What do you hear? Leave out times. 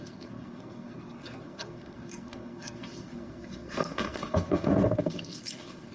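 Small metallic clicks and taps from fitting valve keepers and working a valve spring compressor on a BMW N54 cylinder head.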